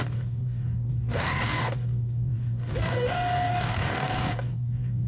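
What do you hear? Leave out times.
Juki sewing machine stitching in about seven short stop-start bursts.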